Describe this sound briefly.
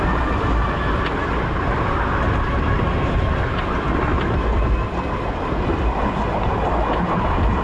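Ride-on miniature railway train running along the track: a steady rumble of wheels on rail with scattered clicks over the rail joints.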